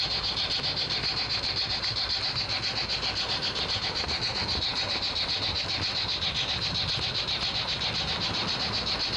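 Märklin model train running along the track, heard from a wagon it carries: a steady high whine with a fast, even clatter of the wheels on the rails.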